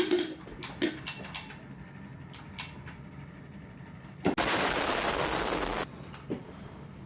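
A few sharp clicks, then a handheld propane torch lights with a pop and its flame hisses steadily for about a second and a half before cutting off abruptly.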